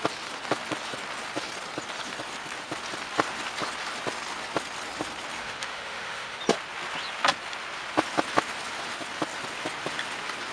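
Rain falling: a steady hiss with irregular sharp taps of drops.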